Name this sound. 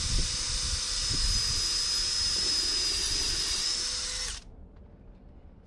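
drill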